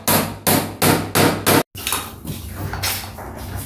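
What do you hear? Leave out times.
Hammer driving nails into the wooden formwork boards of a concrete sink counter: four quick blows, a short pause.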